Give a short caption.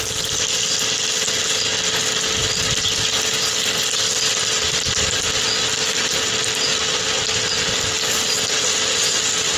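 Sabudana vada patties deep-frying in hot mustard oil in an iron kadhai: a steady sizzle with fine crackling as the patties are slid into the oil one by one.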